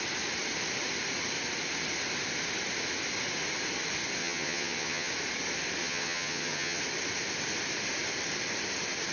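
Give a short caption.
Waterfall and stream water rushing over rocks: a steady, even roar of white water that does not change.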